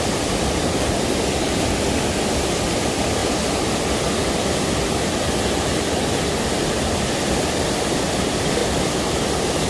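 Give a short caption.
A waterfall rushing steadily over rocks into a stream pool, a constant even noise of falling water.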